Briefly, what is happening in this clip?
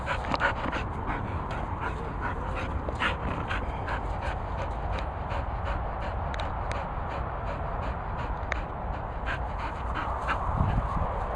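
Cocker spaniel panting and whimpering.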